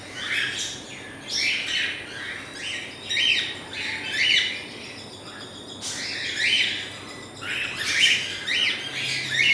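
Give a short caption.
A flock of caged cockatiels calling and chirping, many short calls overlapping one after another with hardly a pause.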